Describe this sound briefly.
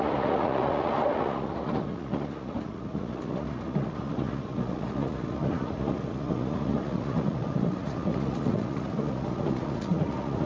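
Cabin running noise of a Sonic tilting limited express train at speed: a steady rumble of wheels on rail.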